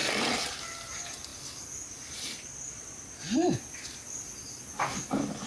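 Water splashing into a plastic basin as washing is wrung out by hand, then a faint steady insect buzz, broken about three and a half seconds in by one short call that rises and falls in pitch, and a few light knocks near the end.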